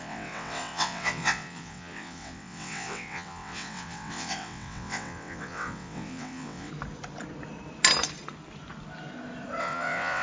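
Golden retriever chewing a piece of soft fruit with open-mouthed wet smacks and clicks, with one sharp crack about seven and a half seconds in. Near the end a drawn-out animal call rises in the background and falls away.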